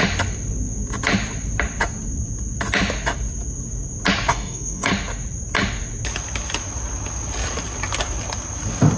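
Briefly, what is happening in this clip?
Kitchen knife chopping garlic cloves on a wooden cutting board.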